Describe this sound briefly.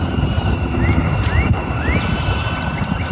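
Wind buffeting the microphone in a low rumble.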